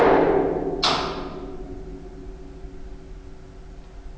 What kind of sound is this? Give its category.
Sound effects > Objects / House appliances